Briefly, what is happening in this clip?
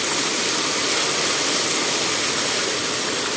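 Loud, steady rushing of a sheet of water pouring over the stone lip of a water gate and falling into churning water below.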